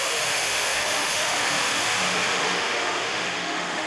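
Two dragsters making a side-by-side pass down the drag strip, heard from the grandstand: a loud, steady wall of engine noise with a low drone underneath.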